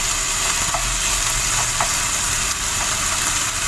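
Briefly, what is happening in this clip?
Pieces of boneless chicken breast sizzling in olive oil in a nonstick frying pan while being stirred with a wooden spatula: a steady frying hiss with a few faint ticks of the spatula against the pan.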